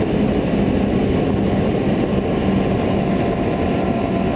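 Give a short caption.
Can-Am Renegade 800R ATV's V-twin engine running at road speed under a steady rush of wind and road noise.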